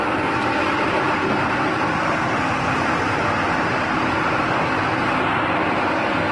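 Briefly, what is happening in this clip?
Steady roar of a commercial gas stove burner firing under a stockpot, with a faint steady hum in it.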